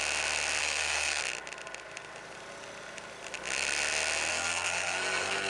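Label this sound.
scooter engine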